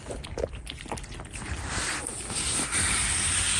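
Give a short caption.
Shiba Inu puppies eating soaked kibble from a stainless steel bowl: many small wet clicks of lapping and chewing.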